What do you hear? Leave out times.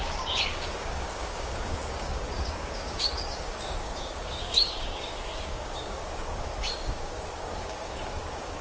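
Birds singing.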